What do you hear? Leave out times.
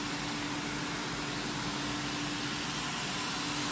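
Tire pyrolysis plant machinery running.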